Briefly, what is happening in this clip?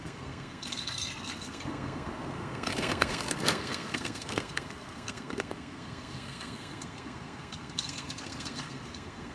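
Wood pellets burning in a small metal burner, with many sharp crackles and pops over a steady low rush of flame.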